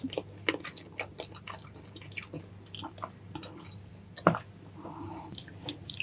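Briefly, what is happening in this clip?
A person eating close to the microphone: wet chewing and mouth clicks.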